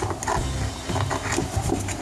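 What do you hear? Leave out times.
Scattered light clicks and scrapes of multimeter probe tips and wires being handled against the plastic housing and heating-element terminals of an electric shower.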